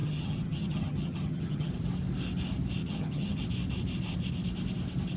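A red colored pencil scratching faintly on paper in quick, even back-and-forth shading strokes, about three or four a second.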